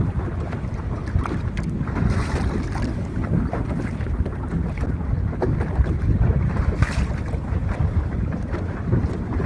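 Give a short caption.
Wind buffeting the microphone in a steady low rumble, with short splashes or knocks a few times as water slaps against a small boat on choppy water.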